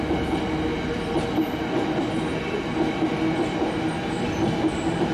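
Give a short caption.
Loaded freight train of covered hopper wagons rolling past at low speed, wheels rumbling and clattering on the rails with steady ringing tones above the rumble.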